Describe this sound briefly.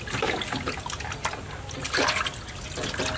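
Water splashing and sloshing in an aluminium basin in irregular bursts as pork offal (liver and other organs) is washed clean by hand.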